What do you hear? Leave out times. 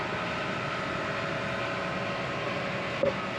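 HO scale model train running on the layout: a steady whirring hum of the running train.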